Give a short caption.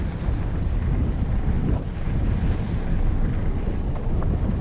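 Wind rushing over the camera microphone on a mountain bike descending a dirt singletrack: a loud, steady rush, with a few sharp clicks and rattles from the bike.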